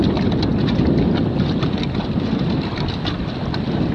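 Lake water splashing and slapping against the hull of a Sunfish sailboat under sail through light chop: a steady wash with many small sharp splashes.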